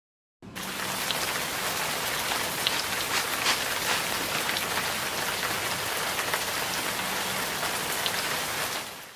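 Steady rain, a dense even hiss with fine scattered drop sounds, starting abruptly under a second in and fading out about a second before the end.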